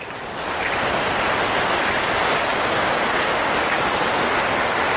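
Red-green ground fountain firework spraying sparks with a steady hissing rush that builds over the first second or two, with a few faint crackles.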